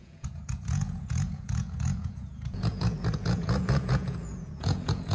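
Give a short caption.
Volkswagen Mark V TDI four-cylinder turbodiesel running with an uneven low rumble and knocks.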